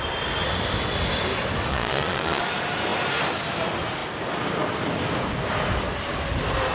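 Twin GE90 turbofans of a Boeing 777-300ER on low final approach passing close by: a loud, steady jet rumble with whining tones that slide down in pitch in the second half as it goes past.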